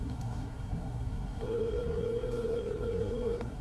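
Ringback tone from a smartphone's speaker: one steady two-second ring starting about one and a half seconds in, the sign that the outgoing call is ringing at the other end.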